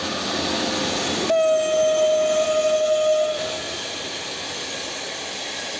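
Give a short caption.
PKP Cargo ET42 twin-section electric locomotive hauling a long train of coal wagons past.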